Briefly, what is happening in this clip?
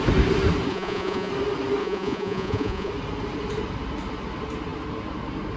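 Alstom NS-93 metro train heard from inside the car, with its running noise throughout.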